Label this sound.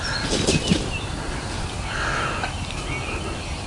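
turkey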